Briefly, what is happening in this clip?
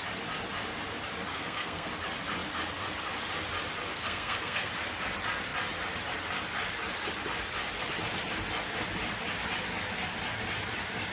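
O gauge model steam locomotive, a 4-6-4 Hudson, running steadily on three-rail track.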